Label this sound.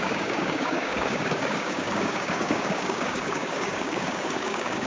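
stream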